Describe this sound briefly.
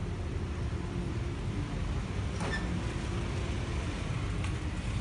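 Low, steady rumble of urban traffic noise.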